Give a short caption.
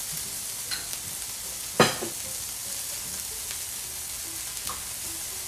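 Lamb chops sizzling steadily on a hot tabletop grill plate.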